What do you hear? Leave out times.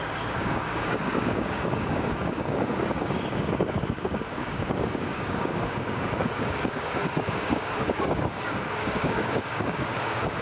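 Bus travelling along a road, heard from inside: steady engine and road noise with a rattle.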